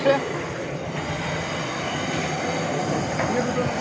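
Gas-fired rotating-drum puffed-rice (muri) roasting machine running with a steady mechanical hum and rush.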